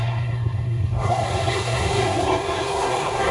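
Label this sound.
locomotive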